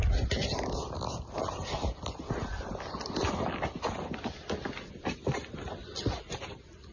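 Footsteps crunching through leaf litter and undergrowth on a forest floor, an irregular run of crunches and clicks that thins out and stops about six and a half seconds in.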